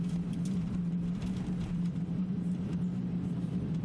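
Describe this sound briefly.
Steady cabin drone inside an Airbus A350-900 taxiing on its Rolls-Royce Trent XWB engines, with a constant low hum under it.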